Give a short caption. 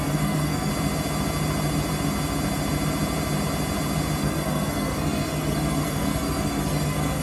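Samsung washing machine running on a heavy 60 °C wash, a steady low hum from its motor that does not change or pause.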